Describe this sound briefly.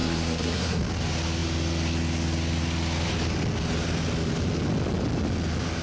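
Steady drone of a single-engine propeller plane's engine and propeller heard from inside the cabin, holding one pitch in cruise.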